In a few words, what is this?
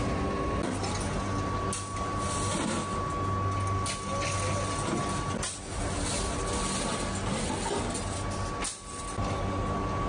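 scrap metal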